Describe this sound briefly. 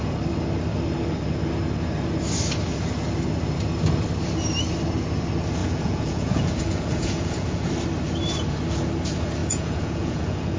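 Semi-truck's diesel engine idling in a steady low hum, heard from inside the cab. Scattered clicks and rustles are on top.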